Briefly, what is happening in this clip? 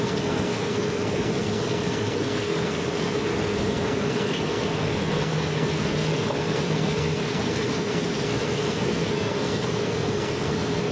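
Barge's cobblestone-unloading conveyor machinery running steadily with a constant low hum, over a continuous rattle of river stones sliding down the chute onto the conveyor.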